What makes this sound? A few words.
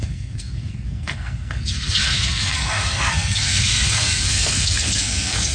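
frying oil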